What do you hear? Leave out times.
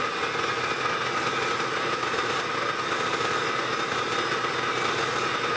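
Milling machine spindle running steadily with a constant hum while drilling.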